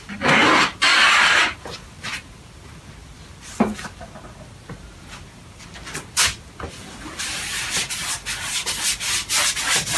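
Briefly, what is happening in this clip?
Paintbrush scrubbing oil paint onto unstretched canvas in rapid repeated strokes.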